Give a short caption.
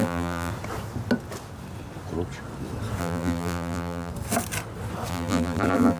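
A handful of sharp, scattered taps and clicks of a knife and fingers on a wooden cutting board as sliced onion is gathered into a steel bowl, over a steady low background hum.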